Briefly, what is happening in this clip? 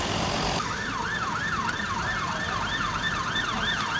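Fire engine siren on a fast yelp.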